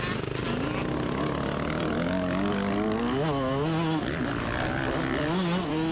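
Yamaha YZ125's two-stroke single-cylinder engine revving hard, heard from on board, its pitch climbing and falling several times as the throttle opens and closes.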